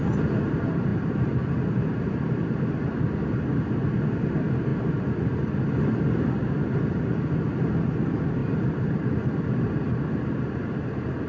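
Jet airliner cabin noise during the climb after takeoff: a steady, low rushing drone of engines and airflow heard from inside the passenger cabin.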